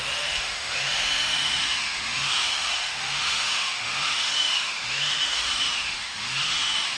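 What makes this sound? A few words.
hedge trimmer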